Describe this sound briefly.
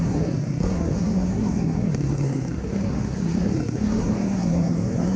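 Dirt bike engine running under way, its pitch repeatedly rising and falling as the throttle is rolled on and off.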